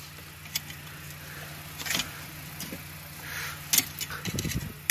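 Scattered light clicks and taps of a truck's plastic fuse box and main-fuse parts being handled, over a steady low hum, with a short run of soft low knocks about four and a half seconds in.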